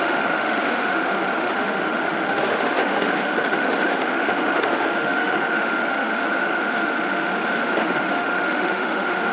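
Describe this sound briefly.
Honda ST1100's V4 engine pulling away and gathering speed.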